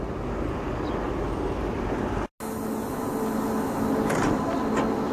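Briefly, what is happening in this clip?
An electric passenger train standing at a platform gives a steady electric hum of several pitches.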